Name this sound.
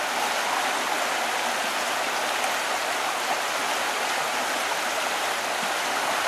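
water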